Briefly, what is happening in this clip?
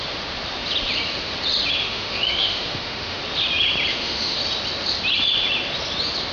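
American robins singing in short, repeated phrases of high whistled notes, with other songbirds, over a steady outdoor hiss.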